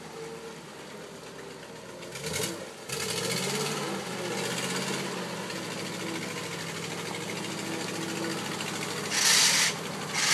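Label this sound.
vehicle engine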